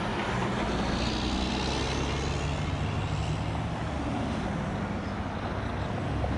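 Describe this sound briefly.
Highway traffic passing close by.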